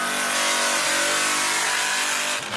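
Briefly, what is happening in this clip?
Mud-racing pickup truck's engine at full throttle as the truck races down a mud pit, its revs climbing steadily.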